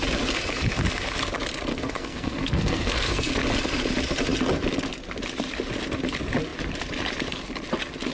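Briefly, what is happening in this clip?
Mountain bike ridden along a dirt trail.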